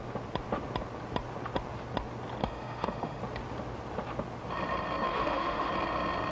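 A clock ticking steadily, then a telephone rings once for about two and a half seconds, starting about four and a half seconds in.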